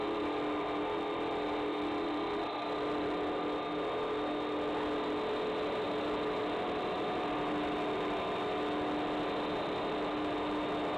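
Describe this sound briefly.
Automatic hollow blow molding machine running: a loud, steady mechanical hum with a strong steady tone.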